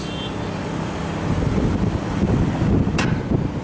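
Outdoor rumble of street traffic and wind buffeting the microphone, low and uneven, with a brief click about three seconds in.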